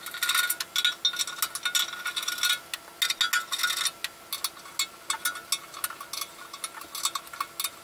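Light metallic clicks and clinks as the filler-cap assembly of a motorcycle's metal fuel tank is worked loose and lifted out. They come irregularly, thick over the first half and sparser after.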